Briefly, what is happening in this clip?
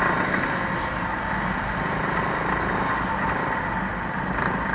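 Minibike's small engine running steadily under throttle while riding, with the noise of the ride over the microphone. Its level rises and falls a little as the bike slows and speeds up through the course.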